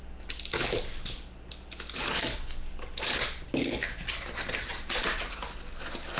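Cardboard trading-card boxes handled and moved on a table by hand: irregular rustling and scraping of cardboard in several short bursts.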